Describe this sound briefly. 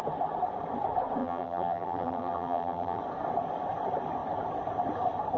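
Underwater sound of a swimming pool picked up by a submerged camera: a steady muffled rushing, with a few faint sharp clicks and knocks from swimmers in fins moving and grappling in the water.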